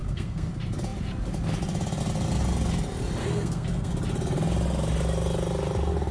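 Several dirt bike engines running together, with a steadier, louder engine note coming in about two seconds in.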